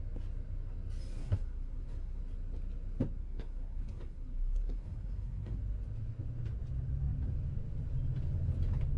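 Low engine rumble and road noise inside a moving double-decker bus, with a few sharp rattles or knocks from the bodywork. The rumble grows louder toward the end.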